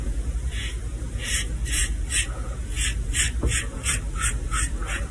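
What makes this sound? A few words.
safety razor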